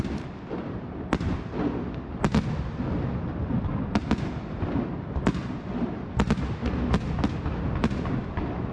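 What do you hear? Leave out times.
A Pirotecnia Martí castillo, an aerial firework display, with shells bursting in quick succession.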